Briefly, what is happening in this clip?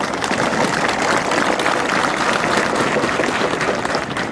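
Spectators applauding.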